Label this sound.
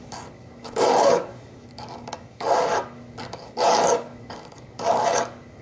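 file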